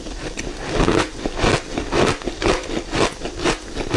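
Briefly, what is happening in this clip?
Close-miked crunching of big mouthfuls of crushed ice being bitten and chewed: a rapid, unbroken run of crisp crunches.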